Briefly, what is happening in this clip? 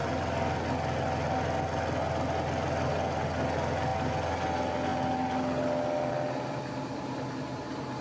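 Milling machine taking a cut across the top of a metal block in a vise: steady spindle and cutter noise with a low hum.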